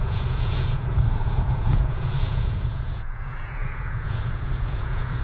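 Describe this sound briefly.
Wind and road noise on a helmet-mounted action camera's microphone while riding an electric scooter.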